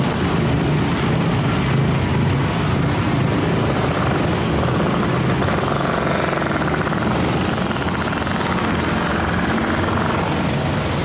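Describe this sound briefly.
Heavy road traffic going past: a steady wash of engine and tyre noise.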